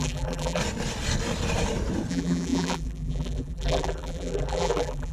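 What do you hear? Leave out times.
Strike Master Lazer 8-inch hand auger being cranked through lake ice: its twin stainless steel blades scrape and grind, crunching up ice shavings, and it cuts smoothly.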